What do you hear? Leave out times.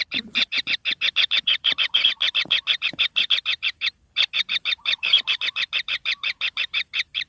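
Kingfisher nestlings giving a fast, continuous rasping begging call, a rapid train of pulses.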